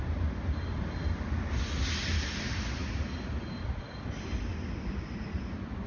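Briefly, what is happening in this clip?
Seoul Metro Line 1 resistor-controlled electric train rumbling into the platform and braking hard to a stop under a sudden emergency brake application.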